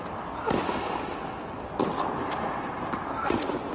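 Tennis rally: a tennis ball struck by strings, three sharp pops roughly a second and a half apart, the loudest near the end, with softer knocks between.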